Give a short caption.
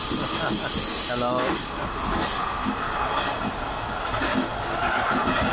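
Diesel railcar running along the track, heard from inside the driver's cab, with running noise and rail clicks.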